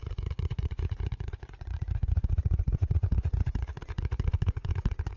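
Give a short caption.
Rapid, continuous fingertip and fingernail tapping on a small glass container, layered into a dense patter.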